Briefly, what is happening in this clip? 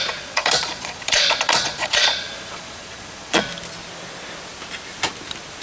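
Hands working the metal fittings and ball valve on top of a gas-bottle air tank.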